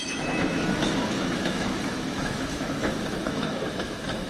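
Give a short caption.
A TTC PCC streetcar pulling away from a stop.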